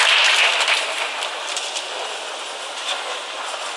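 Audience applause that dies away about a second in, leaving a steady background hubbub of the crowd.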